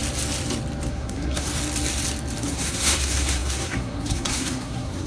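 Clear plastic food bag crinkling and rustling in the hands as food is unwrapped, in irregular spells, over a steady low hum.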